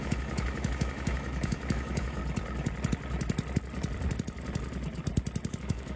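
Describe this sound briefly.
ET6 model hit-and-miss engine running, a fast clatter of small mechanical clicks with irregular louder firing beats.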